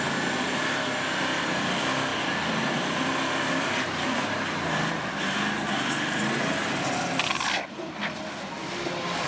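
Toyota LandCruiser VDJ79's compound twin-turbo V8 diesel revving hard and held on high revs during a burnout, the rear tyres spinning in smoke, the engine's pitch wavering up and down. The sound drops briefly and changes about seven and a half seconds in as the truck moves off.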